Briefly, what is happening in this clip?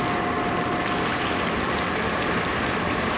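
Steady drone of the cruise ship Mein Schiff 1 passing close, a few held hums over a rushing water noise, growing slowly louder.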